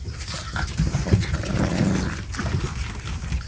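Shar-Pei puppies play-fighting: a brief, rough puppy growl about one and a half seconds in, amid small scuffling clicks of paws and mouths.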